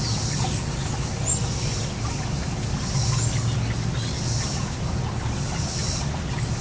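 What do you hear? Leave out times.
Shallow water trickling over pebbles, with small birds chirping faintly now and then.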